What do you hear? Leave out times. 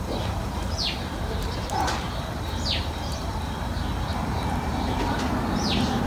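A bird calling.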